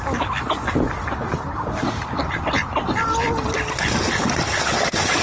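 Mallard ducks quacking in short, scattered calls. A rush of splashing water grows louder over the last couple of seconds.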